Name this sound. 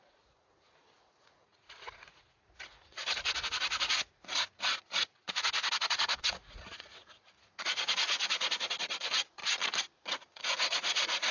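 sanding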